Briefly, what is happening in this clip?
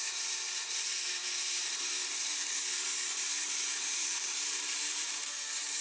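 Homemade toy car's stepper motor driving CD wheels through rubber-band belts, running steadily with a whirring hum and a raspy rubbing hiss.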